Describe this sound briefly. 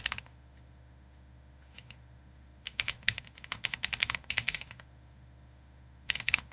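Typing on a Kyria58 split mechanical keyboard with lubed Drop Holy Panda tactile switches and DSA keycaps.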